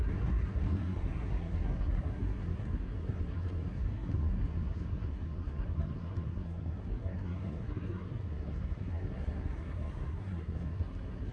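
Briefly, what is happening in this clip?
Steady low rumble of a car driving along a road: tyre and engine noise with no break.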